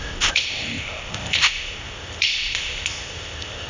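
Five sharp finger snaps at irregular spacing, over a faint low hum.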